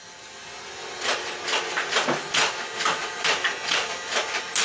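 Motorised full-auto Nerf blaster spinning up its flywheels, then firing a rapid string of foam darts: sharp clacks about three a second from about a second in.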